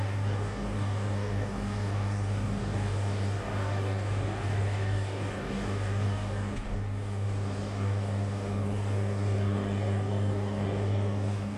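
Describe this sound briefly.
Massey Ferguson 6180 tractor's straight-piped diesel engine running steadily under mowing load, heard from inside the cab.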